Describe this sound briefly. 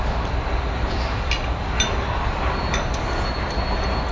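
A few light metallic clinks of parts being handled while an air compressor is fitted to the engine, over a steady low rumble.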